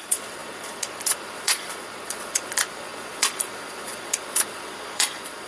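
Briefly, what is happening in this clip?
P.901 spring airsoft pistol being test-fired.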